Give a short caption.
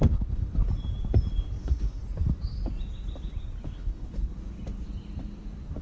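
Footsteps on wooden stairs and boardwalk planks.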